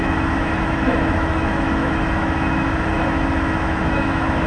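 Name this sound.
machinery hum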